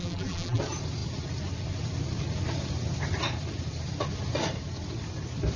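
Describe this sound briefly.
Food sizzling in hot oil in a frying pan on a gas stove: a steady hiss.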